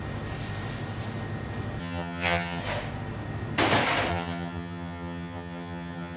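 Metal baking tray scraping and sliding on a stainless steel work table twice: a short scrape a little over two seconds in, then a louder one that starts sharply about four seconds in. A steady machine hum runs underneath.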